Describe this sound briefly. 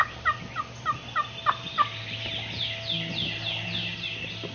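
Wild turkeys gobbling several times, each gobble a rapid rattling run of notes, with lower-pitched runs of quick calling notes in between and a few sharp snaps.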